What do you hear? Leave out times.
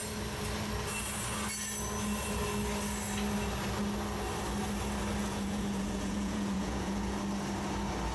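Loaded coal train passing close by: steel wheels on the hopper cars squealing and clacking over the rails. The noise stays loud and steady.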